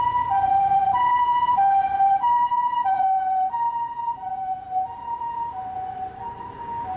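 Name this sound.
ambulance siren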